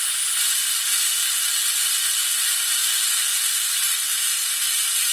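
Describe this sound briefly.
Plastic LEGO spur gears driven by a small 4.5 V DC motor, running very noisy with a loud, steady whir of meshing teeth.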